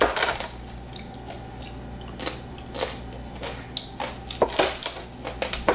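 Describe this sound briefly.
Kitchen knife cutting crispy-skinned roast pig's head (lechon) on a plastic cutting board: irregular crunches and knocks of the blade striking the board, with a few longer cutting strokes.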